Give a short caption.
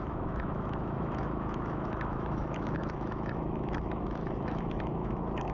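Steady rumble of wind and tyre noise from riding along a rain-soaked highway, with many short ticks scattered through it, as from raindrops striking the camera.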